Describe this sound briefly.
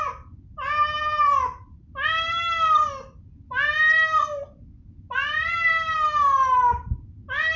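Female Persian cat in heat for the first time, yowling to call a male.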